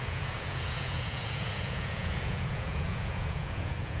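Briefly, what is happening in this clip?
Boeing 737-800 airliner's turbofan jet engines running steadily as it touches down and rolls out along the runway.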